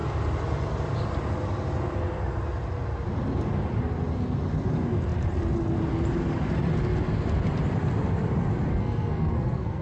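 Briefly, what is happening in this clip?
Mack Granite rear-loader garbage truck's diesel engine running.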